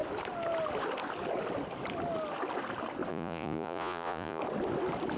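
Splashing and dripping from a double-bladed kayak paddle as its blades dip into the lake, with water lapping along the hull of an Innova Helios I inflatable kayak.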